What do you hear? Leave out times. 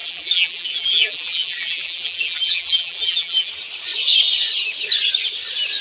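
A dense chorus of many small birds chirping.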